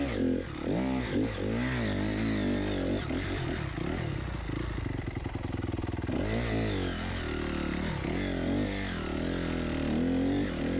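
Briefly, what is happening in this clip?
Off-road dirt bike engine revving up and down again and again as it is ridden along a trail.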